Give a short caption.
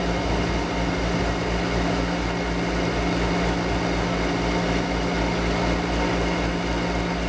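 2004 Trane Odyssey outdoor HVAC unit (model TWA090A300FA) running, its condenser fan and compressor giving a steady hum with a fast low pulsing.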